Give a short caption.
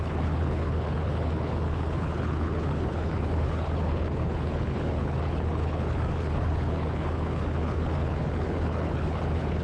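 Single-engine propeller light aircraft in cruise: the piston engine and propeller drone steadily, a low hum under a constant rush of air, unchanging throughout.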